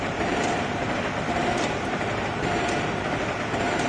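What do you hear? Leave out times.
Heavy screw-cutting lathe running, its big faceplate spindle turning with a steady gear-train drone.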